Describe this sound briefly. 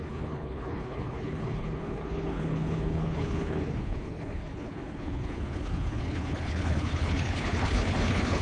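1947 Ford pickup's flathead V8 running as the truck drives up, growing louder as it nears.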